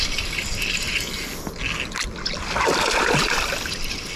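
Hooked bass splashing and thrashing at the water's surface while being played on a spinning rod, loudest in a short burst about three seconds in.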